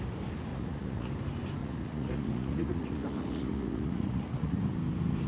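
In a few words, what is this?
traffic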